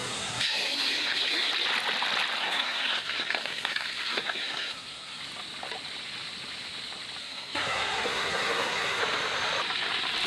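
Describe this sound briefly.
Hot oil sizzling around a whole marinated chicken frying in a wok.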